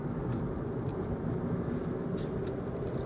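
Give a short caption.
Steady in-cabin road noise of a car being driven: engine and tyre rumble heard from inside the car.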